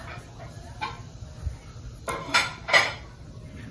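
Graphite pencil scratching across drawing paper in a few short strokes as ellipses are sketched freehand, the two strongest strokes coming close together in the second half.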